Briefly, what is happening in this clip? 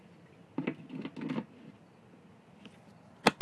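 Handling noises in a small room: a few soft clicks and a scraping rustle.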